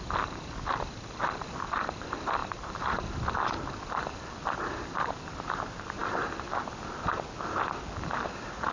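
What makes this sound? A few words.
footsteps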